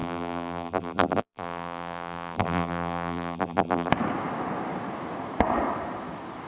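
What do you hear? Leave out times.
Aerial firework shells bursting: sharp bangs at irregular intervals.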